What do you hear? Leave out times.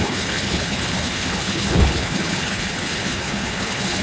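BR Standard Class 4 tank steam locomotive standing in steam, with a steady hiss of escaping steam.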